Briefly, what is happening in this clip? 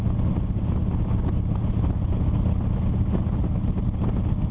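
2007 Harley-Davidson Street Bob's V-twin engine running at a steady cruise, heard from a helmet-mounted camera.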